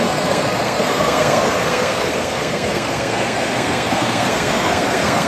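Small sea waves breaking and washing up a sandy beach: a steady rush of surf.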